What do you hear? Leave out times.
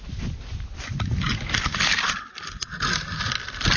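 A horse walking along a woodland trail, its hoofbeats coming at an even pace.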